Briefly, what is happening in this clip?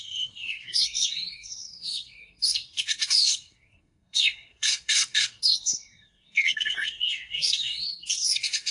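Male Oriental magpie-robin (kacer) singing: varied phrases of whistles and fast rattling, chattering notes, broken by short pauses.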